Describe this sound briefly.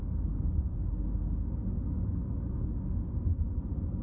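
Car driving at highway speed, heard from inside: a steady low road rumble.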